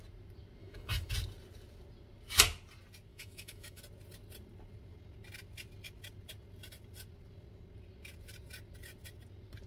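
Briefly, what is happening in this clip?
Small kitchen knife cutting and peeling a fresh apple: crisp cuts through the flesh and runs of quick small ticks as the skin is pared away. Several sharp knocks stand out.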